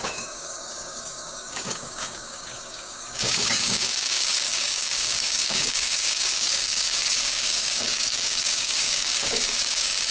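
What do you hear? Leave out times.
Sizzling, like food frying.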